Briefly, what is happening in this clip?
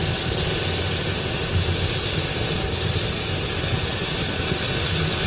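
Helicopter running on the ground with its rotor turning: a steady engine whine under a loud rush of rotor wash, with a low rumble beneath.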